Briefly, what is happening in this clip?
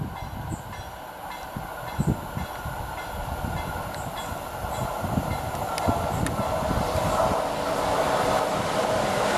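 Container freight wagons rolling away on the track, wheels thumping irregularly over the rail joints.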